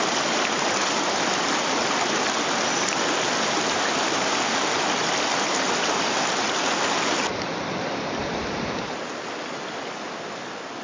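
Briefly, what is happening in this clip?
River water rushing over rocky shoals: a steady wash of noise.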